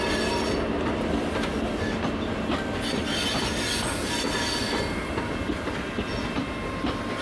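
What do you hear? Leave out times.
First Great Western High Speed Train (InterCity 125) passing.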